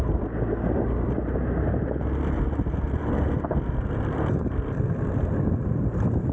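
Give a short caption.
Motorcycle riding slowly along a gravel road: the engine's steady low running mixed with wind noise on the microphone.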